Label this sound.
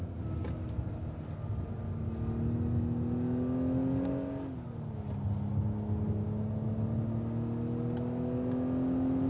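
car engine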